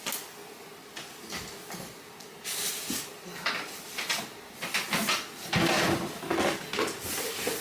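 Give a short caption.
Someone rummaging in a closet.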